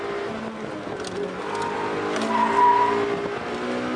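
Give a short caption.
Toyota Corolla AE86's four-cylinder engine under hard driving, heard from inside the cabin, its revs rising and falling again and again through the corners.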